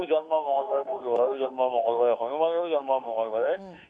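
A man speaking continuously over a telephone line, his voice thin and narrow as through a phone.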